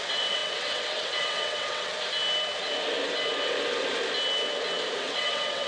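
Lionel O-gauge NYC Commodore Vanderbilt J1e Hudson's Rail-Sounds steam effects while the locomotive stands: a steady hiss, with short high tones repeating about once a second.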